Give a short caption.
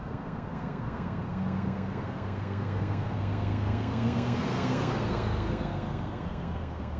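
Road traffic running steadily with low engine hums.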